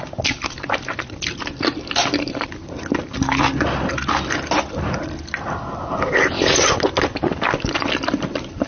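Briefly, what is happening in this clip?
Close-miked chewing of cheesy baked lasagna: wet, sticky mouth sounds with many small clicks, and a few louder bursts spread through as mouthfuls are taken.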